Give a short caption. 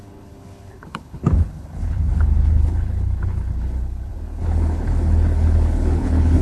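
Bass boat's outboard motor running under way.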